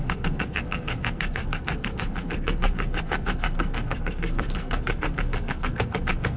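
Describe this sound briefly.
Fork beating a raw egg in a bowl for an egg wash.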